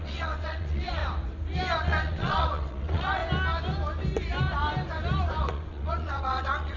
Spandauer str. / Alex - einstimmen zur demo
11.10.2008 14:20 probe